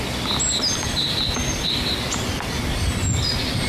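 Outdoor ambience of small birds chirping repeatedly, with a few short, thin high whistles, over a steady background hiss. A low rumble rises briefly about three seconds in.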